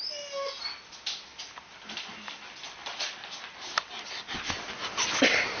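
Afghan hound giving a brief high-pitched whimper, then scattered clicks and rustling that grow louder toward the end.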